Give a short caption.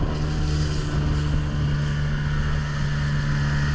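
Outboard motor of an inflatable tender running steadily at speed, heard from on board the boat as it crosses choppy water.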